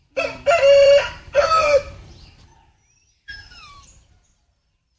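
A rooster crowing once, a cock-a-doodle-doo of about two seconds in three parts with a long held middle note. A few faint, short falling bird chirps follow.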